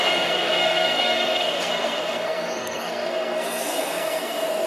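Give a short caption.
Taipei Metro Bannan line train braking to a stop at an underground platform.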